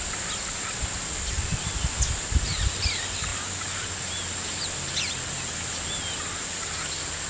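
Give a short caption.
Cattle mooing.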